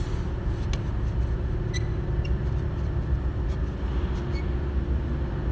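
A few light clicks and taps as a figure-skating scribe's extendable pole and clamps are handled and adjusted, over a steady low machinery hum.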